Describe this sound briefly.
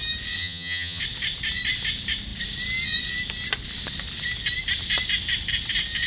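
A chorus of small frogs (khiat) and insects calling together.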